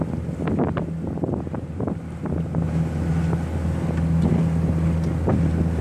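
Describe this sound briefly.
A MacGregor 26X sailboat's outboard motor running steadily under way, mixed with wind buffeting the microphone and water rushing past the hull.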